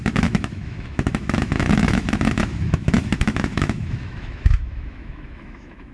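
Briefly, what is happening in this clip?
Daytime fireworks.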